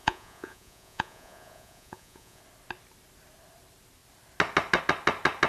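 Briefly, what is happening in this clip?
Spatula scraping cake batter out of a mixing bowl, knocking against the bowl.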